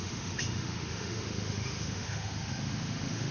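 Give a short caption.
Steady low outdoor rumble.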